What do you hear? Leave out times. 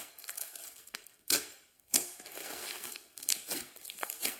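Slime being squeezed, kneaded and stretched by hand, giving an irregular run of sticky pops and crackles.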